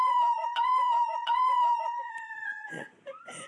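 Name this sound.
scream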